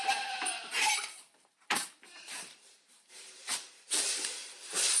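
A Boer goat's hooves knocking and scraping on the lid of a painted wooden feed box as he stands and shifts about on it, with a sharp knock about one and a half seconds in.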